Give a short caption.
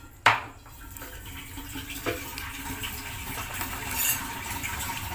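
Plastic spoon stirring a glass bowl of tapioca dessert, sago pearls and gelatin cubes sloshing in milk.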